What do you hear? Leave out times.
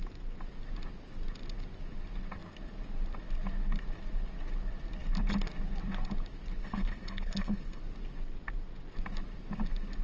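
Mountain bike descending a rough dirt forest trail: a steady rumble of tyres and frame on the ground with a continual scatter of rattles and knocks as the bike goes over bumps.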